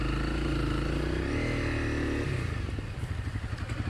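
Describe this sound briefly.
Honda CRF250 Rally's single-cylinder engine working through deep sand, its revs rising and falling as the throttle is worked, with three spells of higher revs.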